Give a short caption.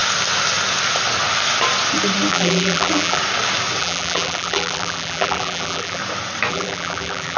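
Onion-garlic-chilli masala paste and chillies sizzling in hot oil in a karahi while being stirred, a utensil clicking against the pan now and then. The sizzle slowly eases off.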